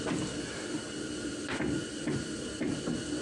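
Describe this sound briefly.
Chuck key and jaws of a four-jaw lathe chuck clicking and knocking as the jaws are adjusted by hand to true up a shaft held between the chuck and a live centre. There are several irregular sharp metallic clicks.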